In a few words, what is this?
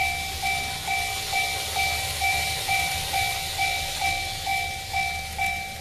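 level crossing bell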